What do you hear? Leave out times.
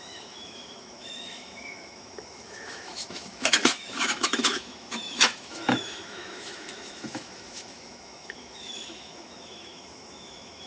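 Plastic oil bottle and its cap handled on a metal workbench.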